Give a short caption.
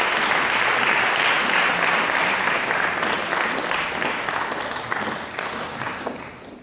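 Audience applauding steadily.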